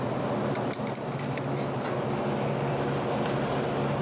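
A few light metal clinks about a second in, a steel parallel being slid out of a milling-machine vise, over a steady machine hum.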